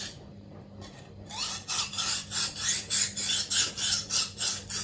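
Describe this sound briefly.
Kitchen knife blade drawn back and forth over the coarse 150-grit side of a dry Tyrolit whetstone.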